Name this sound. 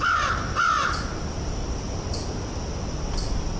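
crow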